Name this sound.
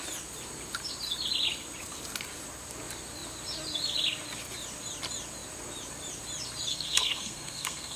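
bird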